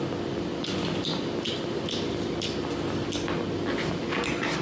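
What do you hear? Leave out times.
Close-up eating sounds: wet chewing and mouth clicks, with fingers squishing rice into pork curry, heard as scattered short clicks over a steady low hum.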